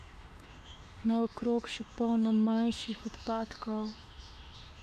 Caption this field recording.
spoken words, sunday spring afternoon